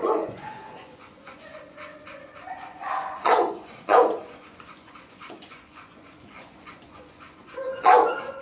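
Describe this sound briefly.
Dogs barking in an animal shelter's kennels, in clusters of several sharp barks with pauses between, over a faint steady hum.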